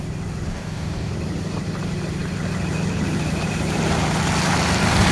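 A car driving slowly along a snow-covered street, its engine a low steady hum, getting louder as it comes close; in the last two seconds the hiss of its tyres through the snow swells as it passes.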